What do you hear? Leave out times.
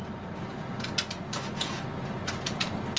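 Converted school bus engine running, heard from inside the cab.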